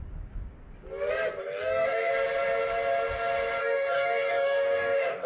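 Steam whistle of Durango & Silverton K-36 steam locomotive 480 sounding a chord of several tones. It slurs up briefly as it opens about half a second in, then holds one long blast of about three and a half seconds, followed by a brief dip and a short final toot.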